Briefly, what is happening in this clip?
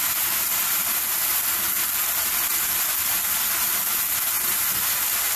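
Ground beef and freshly added minced garlic sizzling in a cast iron skillet: a steady high hiss. A few light knocks are heard along the way.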